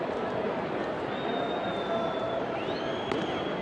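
Ballpark crowd murmur, and about three seconds in a single sharp pop of a 93 mph pitch smacking into the catcher's mitt for strike two.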